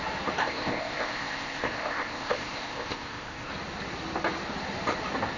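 Skewered hormone (grilled offal) sizzling steadily on a flat griddle, with a metal spatula clacking and scraping against the plate several times as the skewers are pushed and turned.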